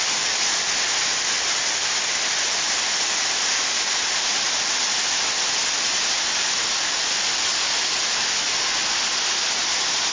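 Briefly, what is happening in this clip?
The Tzaráracua, a waterfall about 40 m high on the Cupatitzio River, crashing into its plunge pool: a steady, dense rush of falling water.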